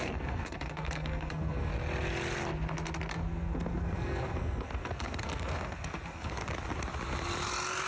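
Tuned Lamborghini Urus's twin-turbo V8 through a Novitec exhaust, heard from a car alongside at motorway speed: a steady engine note broken by repeated bursts of exhaust crackles and pops, most dense about half a second in and again about two and a half seconds in.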